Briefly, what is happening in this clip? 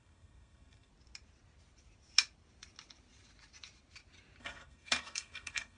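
Small metal clicks and scrapes of a sliding bevel gauge being reassembled by hand: its steel blade, brass-ended handle and hexagon locking nut and washer knocking and sliding together as the lock is set. A few lone clicks.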